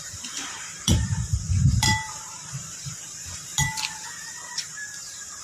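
A metal spoon clinking against a glass bowl three or four times, the glass ringing briefly after the louder strikes.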